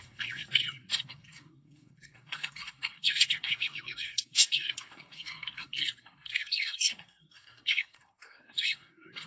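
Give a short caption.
Male budgerigar warbling.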